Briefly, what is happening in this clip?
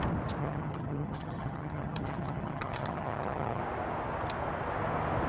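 Steady road traffic rumbling, with footsteps and dry twigs and debris crackling underfoot in many small clicks.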